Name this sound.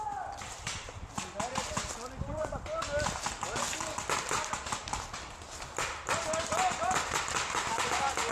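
paintball gun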